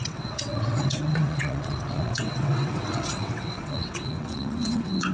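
People eating pork ribs by hand, chewing and smacking their lips, with scattered sharp clicks and smacks over a steady high-pitched tone.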